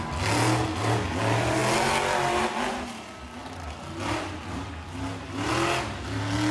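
Monster truck engine revving hard in repeated bursts, its pitch climbing and dropping several times as the truck drives across the dirt arena.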